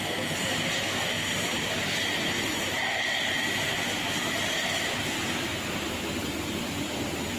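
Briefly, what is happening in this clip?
Car-wash equipment running with a steady mechanical hiss and hum.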